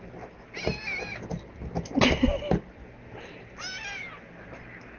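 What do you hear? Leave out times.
Snowshoe kitten meowing.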